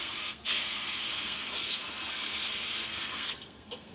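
Sandblast cabinet gun blasting a metal toy truck part: a loud, steady hiss of air and abrasive. It breaks off for a moment about half a second in, then runs on and stops shortly before the end, while the air line is giving trouble.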